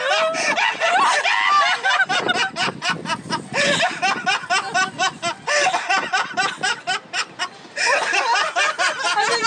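A man laughing hard and uncontrollably, in long fits of rapid bursts, with a short break about seven seconds in.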